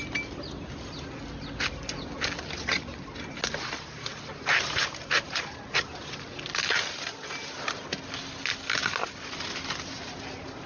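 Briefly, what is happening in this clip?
A steel cleaver chopping and cutting into a bamboo shoot and its tough, papery husk: irregular sharp knocks and cracks, a few at a time.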